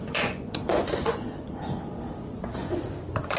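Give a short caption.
A few scattered light knocks and clicks of kitchen handling, among them a bowl of sliced potatoes set down on the countertop.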